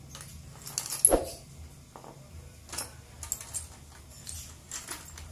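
Light metallic clinks and rattles of small metal parts and tools being handled and set down, a few scattered short sounds with the sharpest about a second in.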